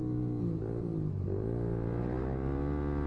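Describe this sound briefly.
Suzuki GSX-S150's single-cylinder engine running through an aftermarket SARP exhaust fitted with a dB killer, under way.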